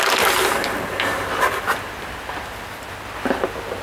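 Crumpled packing paper rustling as hands unwrap a polished stone, fading out within the first second. Then it goes quiet, with a few faint small ticks of handling.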